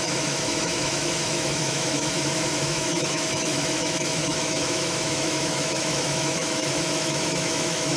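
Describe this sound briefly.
Leadwell V-50L vertical machining centre running its automatic tool-setting cycle.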